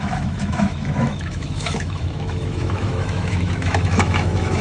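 Shallow water sloshing and trickling in a plastic tub as a hand gropes along the bottom, with a few light knocks against the plastic, over a steady low hum.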